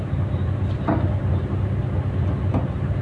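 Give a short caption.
Steady low hum of a ferry's machinery running at berth.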